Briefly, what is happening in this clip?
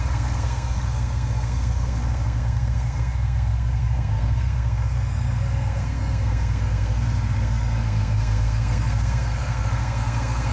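Heavy earthmoving machine's diesel engine running steadily, a deep continuous drone that changes little.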